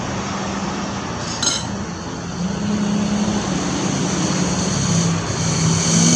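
A nearby vehicle engine runs steadily, its pitch rising briefly a few times, and the sound grows louder near the end. A single clink of cutlery on a plate comes about a second in.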